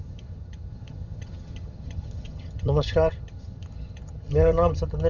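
Steady low rumble inside a car cabin, beginning abruptly just after the start, with a man's voice starting about two and a half seconds in.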